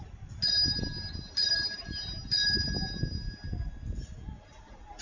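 Altar bells rung by an altar server as the priest elevates the consecrated host at Mass. Three loud, clear rings come about a second apart, each fading away, with fainter rings around them.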